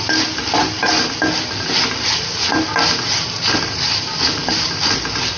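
Metal spoon scraping and knocking against an aluminium kadai in irregular strokes while stirring vegetables frying in oil, over a steady sizzle of the hot oil.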